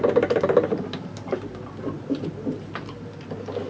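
A short plastic squeak as a funnel is worked out of the neck of a two-stroke oil bottle, then light plastic clicks and rattles as the bottle's cap is handled.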